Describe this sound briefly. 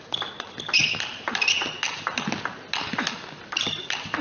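Table tennis rally: the ball clicking sharply off the paddles and the table in quick, irregular succession, with players' shoes squeaking on the court floor.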